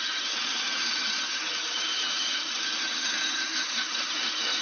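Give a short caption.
Cordless drill running steadily at low speed, spinning an 800-grit sanding disc that wet-sands a plastic headlight lens. A steady motor whine with a grinding hiss from the disc on the wet plastic.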